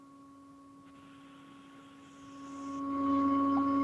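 A steady pitched tone with a few overtones. It is near silent for the first two seconds, then fades in over about a second and holds steady.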